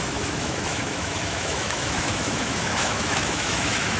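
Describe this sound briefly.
Steady rush of fast-flowing, turbulent floodwater.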